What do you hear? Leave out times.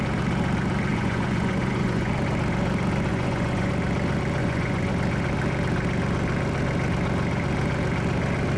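Kubota L3240 tractor's diesel engine idling steadily, run to check for coolant leaks after a thermostat replacement.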